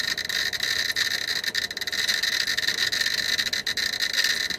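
GQ GMC-320 Plus Geiger counter clicking in a dense, irregular stream, with a steady high tone underneath: it is counting about 4,300 counts per minute from the radioactive plate it sits on.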